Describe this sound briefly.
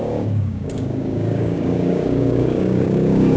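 An engine running.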